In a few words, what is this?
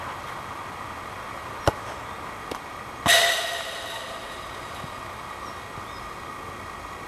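ball hitting fence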